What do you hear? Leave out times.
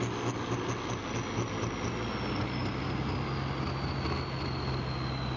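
John Deere Pro Farm pulling tractor's turbocharged diesel at full throttle dragging the sled, its engine speed rising and falling with a high turbo whistle.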